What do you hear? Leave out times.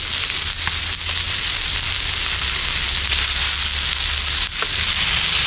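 Marinated chicken legs sizzling steadily as they pan-fry in hot oil.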